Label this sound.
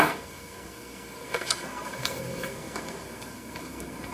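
grooming tools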